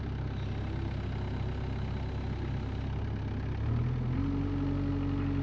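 Diesel engine of a farm loader running steadily while it handles a load. Its note steps up about three and a half seconds in and holds there.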